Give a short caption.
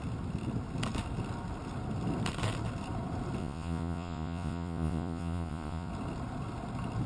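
Steady wind and road rumble from a bicycle riding along a paved path, picked up by a handlebar-mounted GoPro Hero 2.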